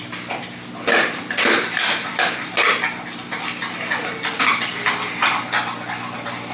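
American Staffordshire Terrier eating a whole raw chicken: wet smacking and crunching chews in irregular bursts, busiest and loudest from about one to two and a half seconds in, then smaller clicks and a single sharp crack near the end.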